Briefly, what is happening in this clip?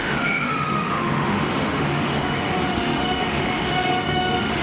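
Electric train in an underground station, running with a steady rumble and the whine of its inverter motors. The whine falls in pitch early on, holds a few steady tones.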